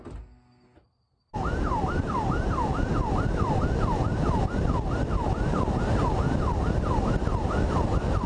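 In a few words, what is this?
police siren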